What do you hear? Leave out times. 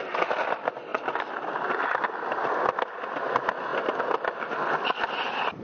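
Skateboard wheels rolling over a concrete path: a steady rough rolling noise dotted with small clicks and knocks.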